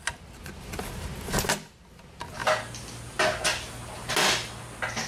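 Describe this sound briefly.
Shower commode chair frame clattering against its hard travel case as it is handled and lifted out: an irregular string of sharp clicks and knocks, two of them louder, over a low steady hum.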